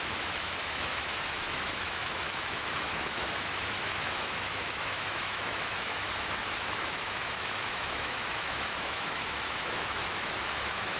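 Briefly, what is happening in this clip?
Heavy rain mixed with golf-ball-size hail pelting the pavement and grass, a steady dense hiss with no let-up.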